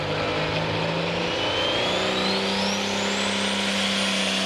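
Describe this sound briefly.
International Harvester hot stock pulling tractor's turbocharged diesel engine working under full load as it pulls the sled, its pitch rising and falling.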